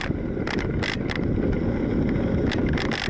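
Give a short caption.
Mountain bike rolling along a dirt trail, heard from a handlebar-mounted camera: a steady rumble of tyres on dirt and wind on the microphone.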